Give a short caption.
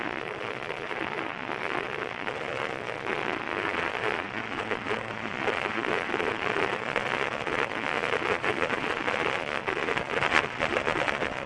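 Wind rushing over the camera microphone of a moving motorcycle, a dense steady noise.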